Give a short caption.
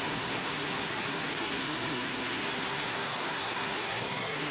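Wood-Mizer LT35HD sawmill's engine running steadily.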